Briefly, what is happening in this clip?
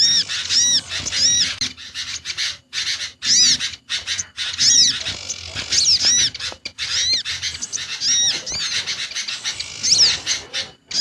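A bird-lure recording of small garden birds calling in a dense mix: olive-backed sunbird, bar-winged prinia (ciblek gunung) and sooty-headed bulbul (kutilang) in a busy, excited chatter. It is made up of rapid, high-pitched arched chirps repeated in quick runs.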